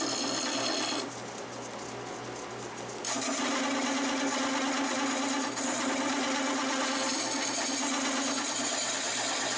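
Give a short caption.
Wood lathe running while a flat scraper, ground from an old laminate file, cuts a spinning wooden handle, a steady cutting noise over the lathe's hum.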